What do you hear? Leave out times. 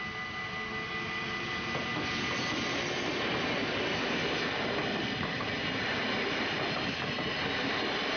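Level-crossing warning bells ring steadily as an NS DDZ double-deck electric intercity train approaches and passes at speed.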